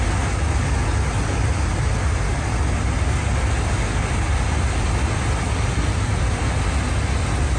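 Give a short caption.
Steady rumble and rushing noise at the stern of a moving motor ship: the engines' drone with the churning propeller wake and wind over the deck.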